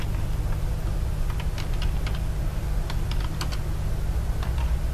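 Computer keyboard being typed on: irregular key clicks over a low steady hum.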